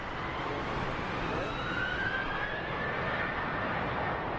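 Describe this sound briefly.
Jet airliner engines.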